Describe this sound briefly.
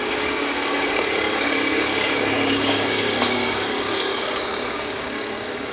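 A motor vehicle engine running in the background.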